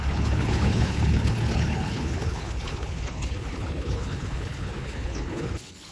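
Steady low noise of a boat under way: its motor running with water moving past the hull, plus a few faint splashes. It cuts off suddenly near the end, leaving a much quieter outdoor background.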